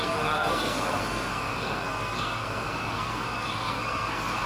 Berlin, Eichenstr. - restaurant boat at the quai
Berlin Eichenstr., entrance area for restaurant boat Hoppetosse, fridge generator, boat squeaking and creaking at the quai wall, wind